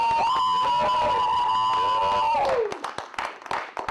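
A long, high held shout of cheering, with other voices under it, lasting about two and a half seconds. Scattered clapping from a small audience follows and fades out.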